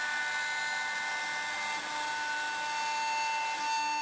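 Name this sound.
milling machine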